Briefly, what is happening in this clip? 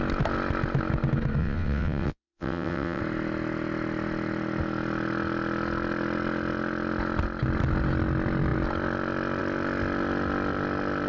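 Honda Dream 100cc motorcycle's single-cylinder four-stroke engine running at a steady pace while riding.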